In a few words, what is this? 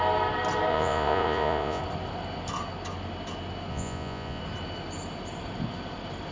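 train horn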